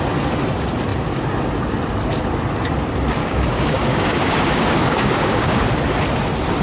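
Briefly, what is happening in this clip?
Sea surf washing against shore rocks.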